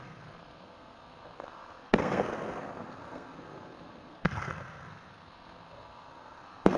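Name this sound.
firework cake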